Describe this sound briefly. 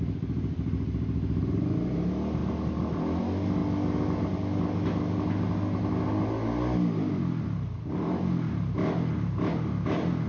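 Honda CBR150R's single-cylinder engine running through a Leovince Carbon Evo exhaust with the dB killer removed.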